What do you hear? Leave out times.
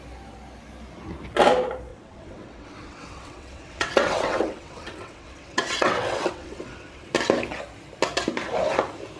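Cut flat beans and potatoes tipped into a pot of frying masala and stirred with a metal spoon: several short bursts of scraping and clatter against the metal pot, over a low sizzle.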